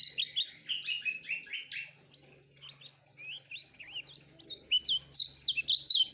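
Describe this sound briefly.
Caged kecial kuning (lemon-bellied white-eye) singing.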